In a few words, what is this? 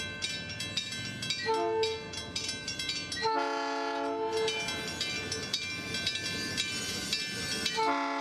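train horn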